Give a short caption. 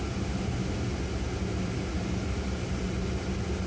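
Steady low hum and road noise inside a Ford Fiesta's cabin as it idles in traffic, an even drone with no changes.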